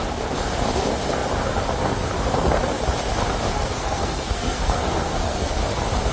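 Rough surf breaking and washing up the beach in a steady rush, with wind buffeting the microphone as a heavy low rumble underneath.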